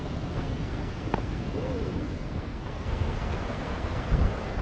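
Fountain jets splashing into a large pool: a steady rushing of falling water. A brief low thump about four seconds in.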